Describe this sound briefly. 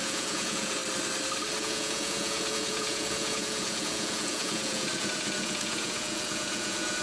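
Domestic sewing machine running steadily at stitching speed while free-motion quilting, its motor hum drifting slightly up and down in pitch as the speed changes.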